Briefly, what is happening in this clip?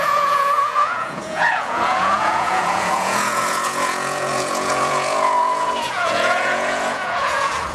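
BMW E30 drift car's engine revving and falling back several times as it slides sideways, with tyres squealing and skidding on the asphalt.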